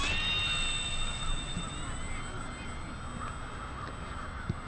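E-Flite UMX Turbo Timber Evolution's small electric motor and propeller whining at a steady high pitch, stepping up slightly just after the start and fading out about two seconds in. Wind rumbles on the microphone throughout.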